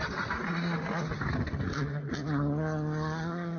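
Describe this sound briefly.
Rally car engine running hard at high revs.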